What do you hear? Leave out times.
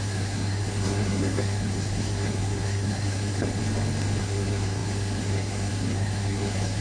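Steady low hum with no change in pitch, with a few faint clicks scattered through it.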